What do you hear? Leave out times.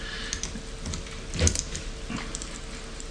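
Small clicks and taps of a hand screwdriver and small metal parts on an anodized aluminium RC car chassis as a screw is fitted.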